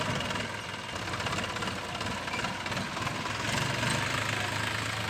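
New Holland farm tractor's diesel engine running at low speed as it drives by close, towing a trolley. It gets a little louder about three and a half seconds in as it passes nearest.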